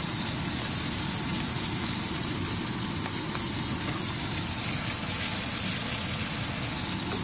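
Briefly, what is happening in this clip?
Sliced bitter gourd frying in hot oil in a pan: a loud, steady sizzle.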